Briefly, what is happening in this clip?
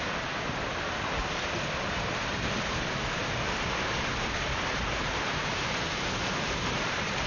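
Giant Geyser mid-eruption: a steady rushing hiss of its water column and steam, with water splashing and pouring across the sinter platform.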